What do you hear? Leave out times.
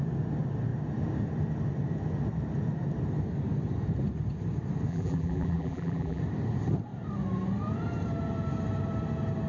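Airbus A350-1000 cabin noise: a steady rush of airflow and engine sound.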